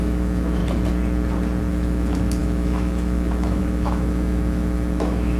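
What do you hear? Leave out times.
Steady electrical hum, with faint scattered clicks and knocks from children shuffling and settling down on carpeted steps.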